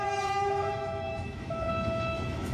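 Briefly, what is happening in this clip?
GE U15C diesel-electric locomotive's horn sounding a chord in several long blasts as the train approaches.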